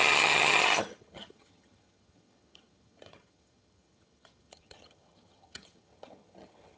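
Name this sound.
drill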